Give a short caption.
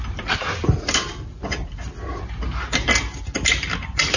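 Brake pad hardware clicking and clinking against a brake caliper as it is handled and fitted: irregular light metallic taps and knocks, a dozen or so scattered through, with a few louder clinks.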